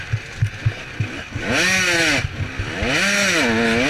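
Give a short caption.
Dirt bike engine revving hard and dropping off over and over as it is ridden along a rough trail, the pitch rising as the throttle opens and falling between bursts.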